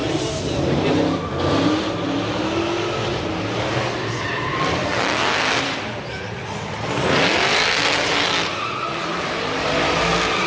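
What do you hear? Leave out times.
Drift car's engine revving up and down over and over, with repeated surges of tyre squeal as it slides.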